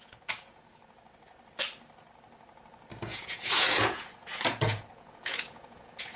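Sheets of emery cloth being handled, rustling and flexing, with a few light clicks of things set down on the desk; the loudest rustle comes about three and a half seconds in, followed by a couple of shorter ones.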